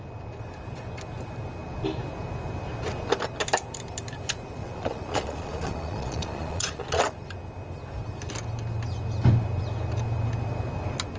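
Scattered light metallic clicks and clinks of small nuts, bolts and a wrench being handled as new hardware goes onto a riding mower's battery terminal, over a steady low hum.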